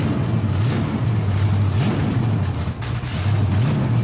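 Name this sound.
car engine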